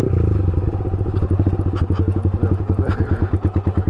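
Yamaha motorcycle with an aftermarket full-system exhaust running at low revs while riding slowly over rough ground. The exhaust pulses come through evenly and distinctly, with a short knock right at the start.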